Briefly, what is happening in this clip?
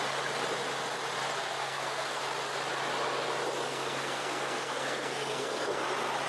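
Pressure washer engine running steadily under the hiss of a high-pressure wand spraying concrete edges.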